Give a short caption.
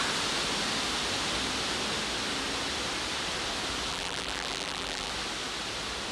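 Steady outdoor background hiss with no clear source.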